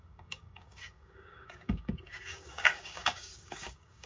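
Hands handling paper and a clear stamp on a craft mat: scattered light rustles, scrapes and taps, with two soft thumps about two seconds in and the loudest scrape just before three seconds, as the stamp is peeled off the paper.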